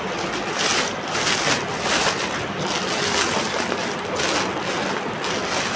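Clear plastic packaging rustling and crinkling around a garment as hands press and move it, in a series of short surges.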